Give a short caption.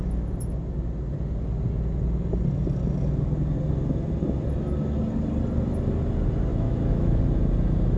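Car interior driving noise: a steady low rumble of engine and tyres on the road, with the engine note rising a few times as the car speeds up.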